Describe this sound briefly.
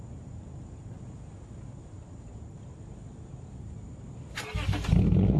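Straight-piped Lexus IS250 2.5-litre V6 starting up.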